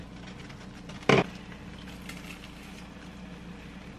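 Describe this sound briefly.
Scallops searing in hot oil in a pan.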